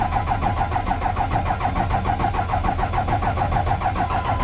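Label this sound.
diesel engine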